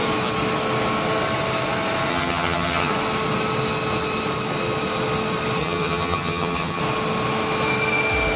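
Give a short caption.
Airman screw air compressor running loaded.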